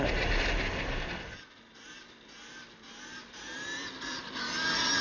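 Wind and tyre rumble of a KTM electric dirt bike ridden along a gravel road, cutting off sharply about one and a half seconds in as the bike slows. Then the faint, wavering high whine of the electric motor, growing louder near the end.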